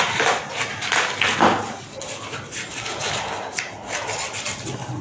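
Small scissors snipping through coloured craft paper: several short sharp snips in the first second and a half, then only faint paper-handling sounds.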